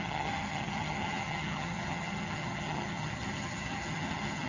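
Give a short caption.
Rice combine harvester's diesel engine running steadily as it cuts through the paddy, with a constant low hum.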